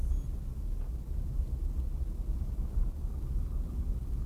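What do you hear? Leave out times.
Steady low rumble of a car driving, heard from inside the cabin: engine and tyre noise. It cuts in abruptly just after a moment of silence.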